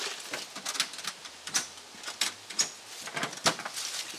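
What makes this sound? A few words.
handling noise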